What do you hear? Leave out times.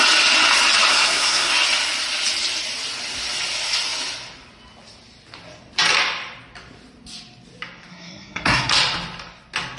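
Kohler commercial toilet flushing through a wall-mounted flushometer valve.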